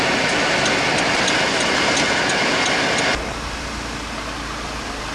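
Steady running noise of a moving vehicle, with a light, high tick repeating about three times a second. About three seconds in, it cuts abruptly to a quieter noise with a steady low hum.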